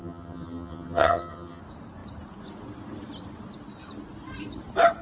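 A dog barks twice, once about half a second in and again near the end, with faint short high chirps between the barks.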